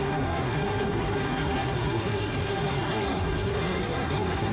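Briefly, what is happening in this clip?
ATC CNC router spindle running steadily while it routes a groove pattern into a wood door panel: a constant whine over a dense mechanical hum.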